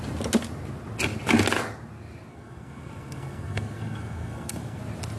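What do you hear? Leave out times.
Light clicks and knocks of a circuit board and its connectors being handled and pressed into a metal control-box housing.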